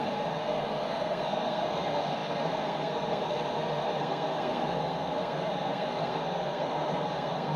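Steady rushing noise of the fast Niagara River current pouring along the rocks of the break-wall, played back through computer speakers.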